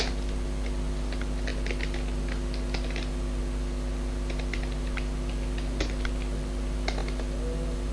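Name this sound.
keyboard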